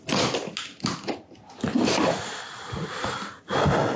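Large corrugated cardboard box being opened by hand: a few knocks, then a longer scraping, tearing rasp of cardboard as the top flaps are pulled up and apart, with another rasp near the end.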